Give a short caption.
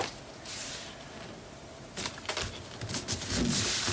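Hands pressing and rubbing over sheets of cardstock.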